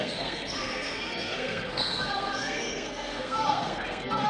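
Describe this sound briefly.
Basketball being dribbled on a hardwood gym floor, with short high squeaks from players' shoes and voices calling out, all echoing in a large gymnasium.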